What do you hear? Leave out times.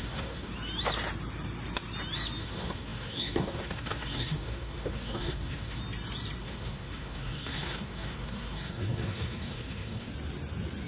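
Steady high-pitched drone of insects.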